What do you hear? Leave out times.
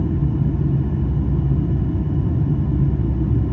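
Steady low cabin rumble inside a Boeing 757-200 airliner in flight: engine and airflow noise heard through the cabin, even and unchanging, with a faint steady whine above it.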